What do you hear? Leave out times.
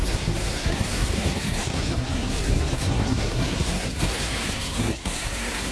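Heavy wind-driven rain in a storm, with strong gusts hitting the microphone as a loud, steady low rumble under the hiss of the downpour.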